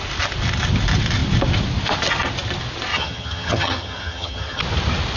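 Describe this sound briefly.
Metal skewers clicking and knocking against a large steel tray while potatoes and raw marinated chickens are pushed onto them.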